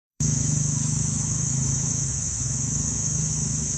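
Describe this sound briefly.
Steady outdoor background noise: a constant high hiss over a low engine-like rumble.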